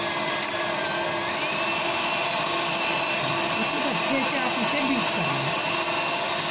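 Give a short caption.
Electric hand mixer running steadily with its beaters whipping egg whites in a glass bowl, taking them from liquid to stiff foam.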